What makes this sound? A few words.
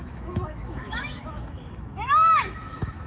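shout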